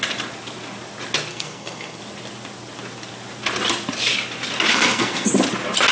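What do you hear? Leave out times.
Belgian Malinois and a cat scuffling in play on carpet.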